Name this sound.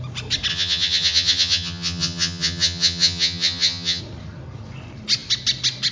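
spiderhunter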